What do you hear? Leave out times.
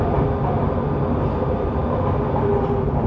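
Yokohama Municipal Subway 3000A-series train running on the line.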